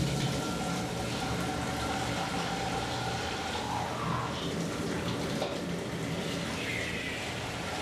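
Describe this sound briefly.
Water being poured steadily into a metal pot of rice and vegetables, splashing as it fills.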